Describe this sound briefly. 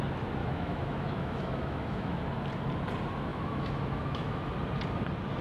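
Steady low rumble of city traffic and rail-yard ambience.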